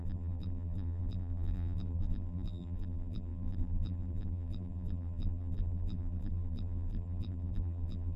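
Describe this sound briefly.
Tractor-trailer's diesel engine heard from inside the cab, idling with a low steady drone.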